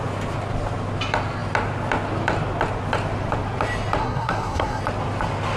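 Cleaver slicing fish cake into strips, its blade knocking on a wooden chopping board: about a dozen sharp chops, roughly three a second, starting about a second in and stopping near the end. A steady low hum runs underneath.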